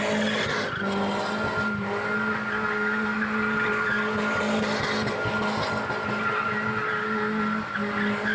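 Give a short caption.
Car tyres squealing in a long, unbroken screech over the running engine as a car spins doughnuts, throwing up tyre smoke.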